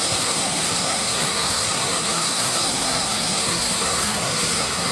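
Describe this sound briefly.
Twin Garrett T76 turboprops of a North American Rockwell OV-10B Bronco running steadily while it taxis, a loud propeller drone under a high turbine hiss.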